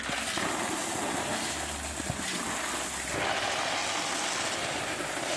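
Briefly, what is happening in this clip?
Gravel poured from plastic buckets into a plastic-lined filter trench.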